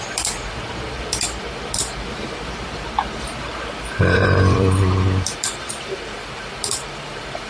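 Computer mouse clicking, single sharp clicks every second or so. A brief low hum, like a closed-mouth 'mm', is heard about halfway through.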